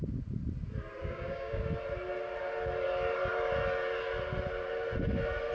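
Steam locomotive's whistle blowing one long, steady chord of several tones for about five seconds, starting about half a second in: the departure whistle. Wind rumbles on the microphone underneath.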